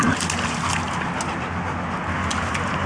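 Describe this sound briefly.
Two dogs, a boxer and a black Labrador, pawing and mouthing in a muddy puddle.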